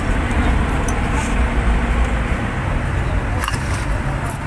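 Steady low rumble of road traffic in the background, with a few faint light clicks as a thin metal umbrella rib is handled.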